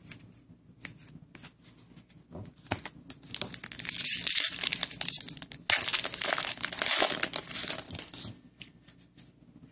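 Foil wrapper of an Upper Deck hockey card pack being torn open and crinkled in the hands: loud crinkling from about three seconds in, lasting some five seconds with a brief break in the middle, after a few soft clicks and rustles.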